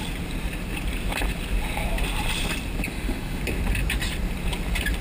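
Water splashing and sloshing beside a boat, where a hooked striped bass is thrashing at the surface, over a steady low rumble. A sharp knock about a second in, and a few lighter clicks later on.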